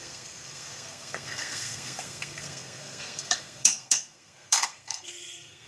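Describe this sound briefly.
A metal ladle stirring a watery meat-and-pea curry in an aluminium pressure cooker, a soft steady swishing.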